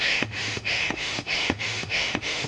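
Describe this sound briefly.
Hand air pump inflating an inflatable kayak's side chamber: a quick, even rhythm of rasping air strokes that runs on without a break.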